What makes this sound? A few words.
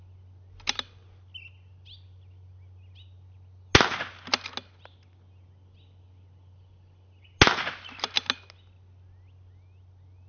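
rifle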